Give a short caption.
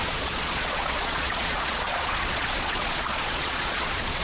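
Outdoor marsh ambience of small birds calling: short falling chirps.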